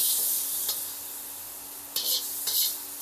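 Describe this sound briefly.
Metal spatula scraping and clinking against a hot wok as fried squid roe in chilli sauce is pushed out onto a plate, with sizzling.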